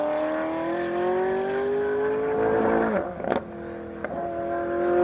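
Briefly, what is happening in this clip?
Tuned twin-turbo V8 of a McLaren 650S, built to about 1150 hp, launching and accelerating flat out. The engine note climbs and drops sharply at each of several upshifts.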